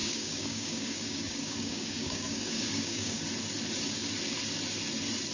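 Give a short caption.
Julienned squash sizzling in hot oil and spice paste in a pan while being stirred and tossed with a silicone spatula.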